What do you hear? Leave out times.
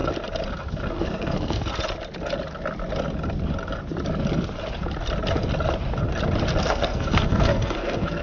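Mountain bike rolling fast down a leaf-covered dirt singletrack: tyres crunching over dry leaves and dirt, the bike rattling over bumps, with a steady rumble of wind on the microphone.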